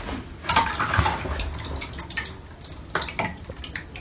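Bathtub water splashing and dripping as a small rubber-band-powered wooden toy boat's propeller churns through it. There are a few sharp splashes about a second in and again about three seconds in.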